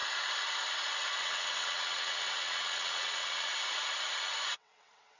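MAPP gas torch flame hissing steadily while heating an aluminium block from underneath, louder for the first half-second, then cut off suddenly about four and a half seconds in as the torch is shut off.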